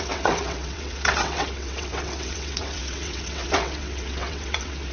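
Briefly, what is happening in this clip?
Raw banana (green plantain) slices frying in oil in a metal kadai while being stirred with a spatula: a steady sizzle with irregular scrapes of the spatula against the pan.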